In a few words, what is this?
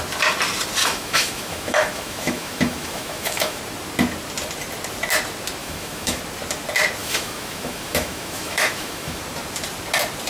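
adhesive applicator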